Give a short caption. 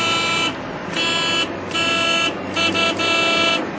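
Honda Civic's horn honked over and over in an irregular string of short taps and longer blasts, each a steady tone. It is heard from inside the car over engine and road noise.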